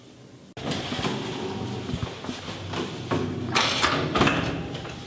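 Lift doors being opened and shut: a sudden rattle about half a second in, then clattering and sharp clunks over a steady low hum, loudest near the middle.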